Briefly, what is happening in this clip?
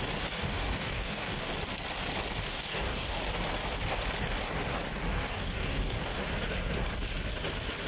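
Heavy rain falling on a moving car, heard from inside the cabin: a steady hiss over a low road rumble.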